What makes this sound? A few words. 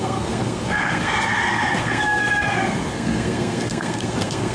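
rooster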